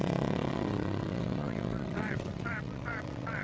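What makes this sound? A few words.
truck engine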